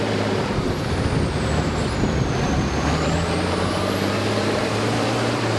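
Diesel engine of a Dresser wheel loader running steadily, a low drone; its note rises slightly about two seconds in, then holds.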